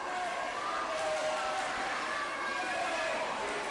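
Spectators' voices talking and calling out over one another in a steady crowd chatter.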